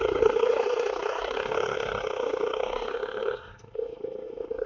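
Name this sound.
vehicle horn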